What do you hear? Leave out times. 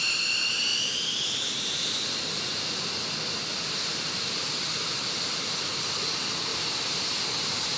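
F-15E Strike Eagle's twin jet engines whining at taxi power over a steady hiss.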